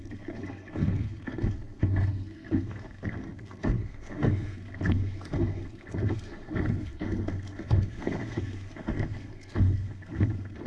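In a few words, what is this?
kayak hull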